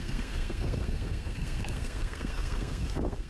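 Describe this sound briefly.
Wind buffeting the microphone of a mountain bike's on-board camera as the bike rides a dirt trail, with irregular clicks and rattles from the bike and tyres over rough ground.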